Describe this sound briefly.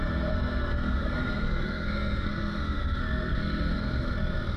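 Motorcycle engine running steadily while riding along, under a fluctuating wind rumble on the microphone.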